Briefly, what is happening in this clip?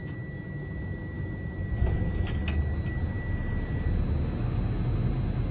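School bus being started from the driver's seat.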